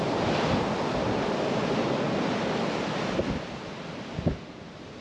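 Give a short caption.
Waves breaking and washing up a shingle beach, with wind buffeting the microphone.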